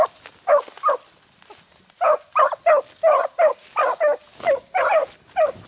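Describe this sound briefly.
Young beagle hounds giving tongue on a rabbit's scent trail.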